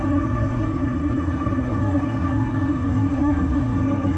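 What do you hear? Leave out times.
Electric motors and propellers of an FPV drone in flight: a steady, even-pitched whine over a low rumble of wind and prop wash.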